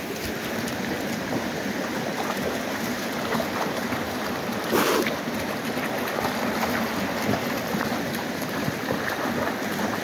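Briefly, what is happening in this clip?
Shallow creek water running steadily.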